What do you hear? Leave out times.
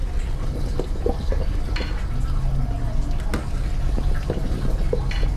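Metal ladle stirring a thick red pork sauce in a large stainless-steel pot, with scattered light clinks of the ladle against the pot over a steady low rumble. The sauce is thickening as tapioca starch is stirred in.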